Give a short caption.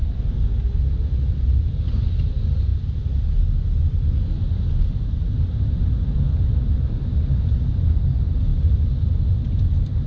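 Low, steady rumble of a car driving through city streets, heard from inside the closed cabin.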